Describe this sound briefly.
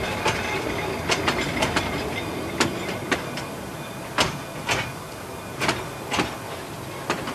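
Narrow-gauge railroad cars rolling slowly past, their wheels clicking over the rail joints, often in quick pairs as each truck's two axles cross.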